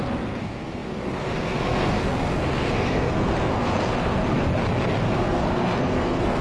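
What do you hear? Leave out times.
Electric metro train running, heard from inside the passenger car: steady rumble and rail noise with a motor whine that climbs slowly in pitch.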